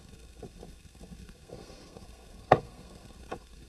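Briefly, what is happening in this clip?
Small thread-snipping scissors cutting the broken bobbin thread at a sewing machine's needle plate: a few sharp clicks.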